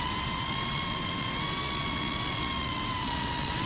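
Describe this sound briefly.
FPV racing drone's brushless motors and propellers whining at a steady high pitch that wavers slightly with throttle, over a rough rushing noise.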